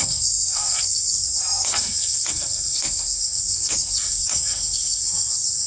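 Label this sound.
insects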